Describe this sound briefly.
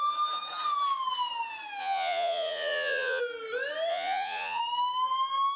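A loud, siren-like whistling tone sliding slowly up and down in pitch.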